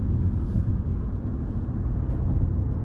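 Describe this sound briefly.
Steady low road rumble inside a moving car's cabin: tyre and engine noise while driving across a highway bridge.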